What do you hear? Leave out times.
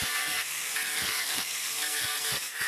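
Handheld electric cutter machine with a toothed wood blade, whining as it cuts through a wooden plank. The first cuts are several short stretches that start and stop abruptly.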